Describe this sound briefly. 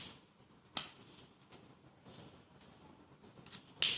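Sharp plastic clicks and taps from a Copic marker and its cap being handled.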